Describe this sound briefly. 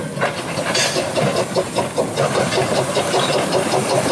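An 1885 Couillet 0-4-0 tank engine, a small narrow-gauge steam locomotive, chuffs along with a fast, even beat and a hiss of steam, getting steadily louder as it draws near and passes.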